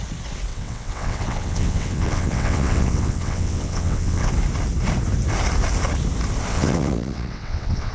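Wind buffeting the microphone while skiing downhill, with the skis hissing and scraping over groomed snow. The rush grows louder about half a second in as speed builds.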